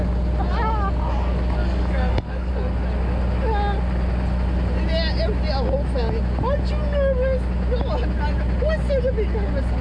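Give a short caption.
Engine and propeller of a single-engine high-wing jump plane, heard from inside the cabin. It runs steadily at low power.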